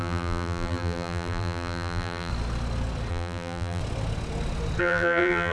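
Outdoor background ambience: a steady low rumble with a faint thin high tone over it, and a person's voice starting about five seconds in.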